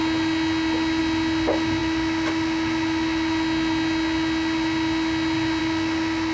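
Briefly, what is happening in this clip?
3D printer running, its stepper motors and cooling fans giving a steady hum with a high whine.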